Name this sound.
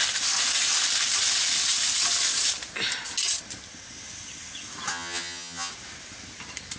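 frying food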